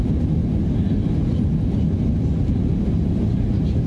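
Steady low rumble of an Airbus A319 in its climb after takeoff, engines and rushing air heard inside the passenger cabin.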